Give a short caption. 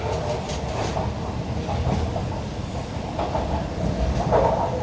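MTR Q-Train heard from inside the passenger car while running: a steady rumble with scattered clicks over the rails.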